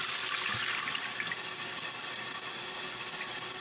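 Toilet tank refilling through a newly installed Fluidmaster universal fill valve: a steady hiss of water running into the tank.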